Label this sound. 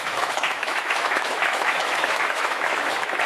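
applause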